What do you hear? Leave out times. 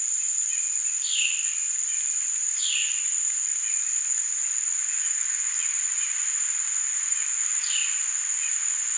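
Summer woodland insects: a steady high-pitched drone.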